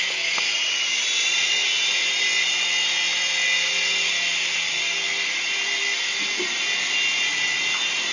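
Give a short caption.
Small electric toy RC helicopter: after a few clicks.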